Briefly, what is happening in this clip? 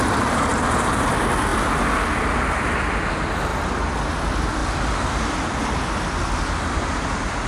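Semi-truck's diesel engine running as it drives slowly away.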